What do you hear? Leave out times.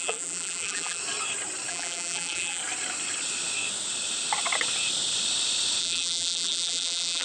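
Insects trilling in a steady, high-pitched chorus.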